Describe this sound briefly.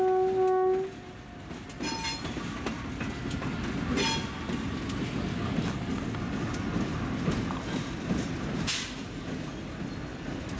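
Freight train of boxcars rolling past, wheels clattering over the rail joints.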